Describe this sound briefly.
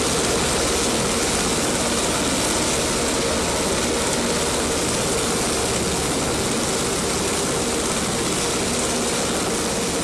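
UH-60 Black Hawk helicopter's main rotor and twin turboshaft engines, a steady heavy rotor and turbine sound with a constant hum. It slowly fades as the helicopter climbs away.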